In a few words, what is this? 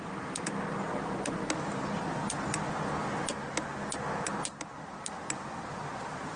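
jumper clamp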